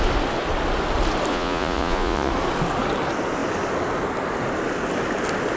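Fast, shallow mountain river rushing over rocks in a steady wash.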